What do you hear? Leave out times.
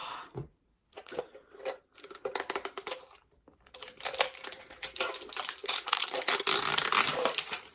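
Packaging of a Pokémon trading card pack being torn and crinkled open by hand: scattered short rustles.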